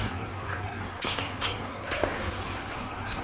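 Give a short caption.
Close-miked mouth sounds of a person eating rice and curry by hand: chewing and wet lip smacks, with fingers squishing and gathering the rice on the plate. Many short sharp clicks are scattered throughout.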